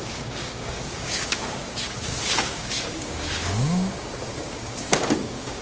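Steady background noise of a large practice hall, with scattered faint rustles and light knocks from people moving, and a short rising hum about three and a half seconds in.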